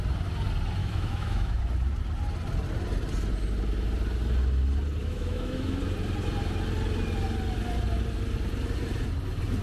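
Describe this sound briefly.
Tuk-tuk (motorcycle taxi) engine running steadily during a ride, a loud low drone.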